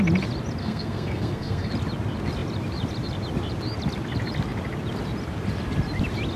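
Small birds chirping on and off over a faint, steady outdoor background hiss.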